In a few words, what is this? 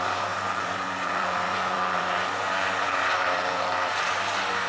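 lighter flame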